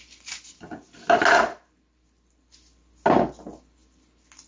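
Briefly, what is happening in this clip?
Avocado halves and knife handled on a wooden cutting board: scattered light knocks and clatter.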